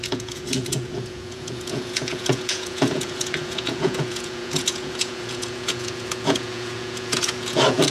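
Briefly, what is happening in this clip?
Irregular light clicks, taps and rattles of a wire harness and its plug connectors being fed by hand through a hole in a bill validator's chassis, knocking against the housing, over a steady faint hum.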